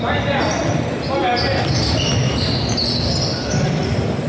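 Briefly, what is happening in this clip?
Basketball dribbled and bouncing on a hardwood gym floor during live play, with indistinct shouts from players and sidelines, echoing in a large hall.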